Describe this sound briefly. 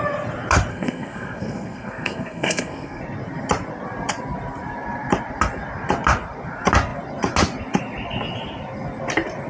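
Bolo knife chopping bamboo on a wooden block.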